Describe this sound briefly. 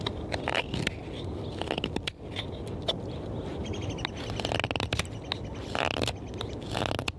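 Small handmade carbon-steel bushcraft knife carving shavings off a stick of wood: a string of short scraping, crackling cuts at irregular intervals.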